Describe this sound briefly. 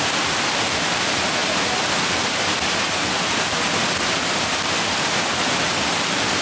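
Steady, unbroken rush of fast-flowing water, as from a mountain creek or waterfall close by.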